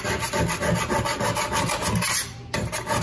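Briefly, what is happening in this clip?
A hand scraper scraping old caulk off the rim of a stainless steel sink. It works in runs of quick rasping strokes, with short pauses between runs.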